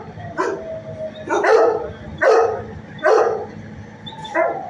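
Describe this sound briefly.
Dog barking in a kennel.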